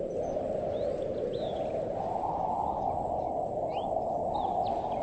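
Strong wind blowing steadily, growing a little fuller about halfway through, with a few short bird chirps over it.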